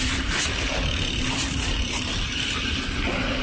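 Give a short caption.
Mountain bike being ridden.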